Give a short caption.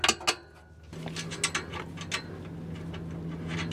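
Socket ratchet clicking in short irregular runs as the nuts on an exhaust pipe flange are run down and tightened, with metal parts clinking. A steady low engine drone sounds in the background, its pitch shifting a few times.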